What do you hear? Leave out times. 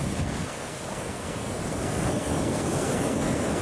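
Ocean surf breaking and washing up a sandy beach in a continuous surging rush, with wind buffeting the microphone.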